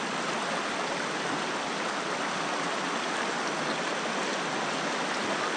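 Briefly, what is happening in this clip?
Shallow mountain river running over a stony riffle: a steady rush of flowing water.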